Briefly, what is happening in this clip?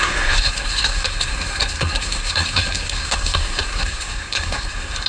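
Longboard wheels rolling along pavement with a steady low rumble and scattered sharp clicks and crackles.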